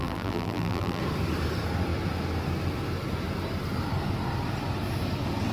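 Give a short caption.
Heavy goods lorry and passenger bus engines running as the two vehicles creep slowly round a hairpin bend, a steady low rumble of traffic noise.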